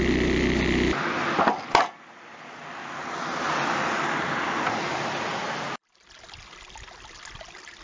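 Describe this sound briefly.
Woodland Mills HM126 band sawmill running, its gasoline engine driving the blade through a log.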